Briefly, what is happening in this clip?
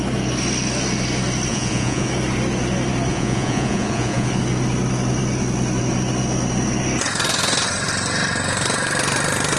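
Truck-mounted drilling rig running loud and steady, its engine and drill working the bore into the ground.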